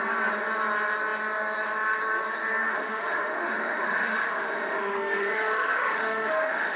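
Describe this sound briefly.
Several racing car engines running hard and passing, their overlapping notes rising and falling as the cars go by. The sound is thin, with no bass, as if heard through a television speaker.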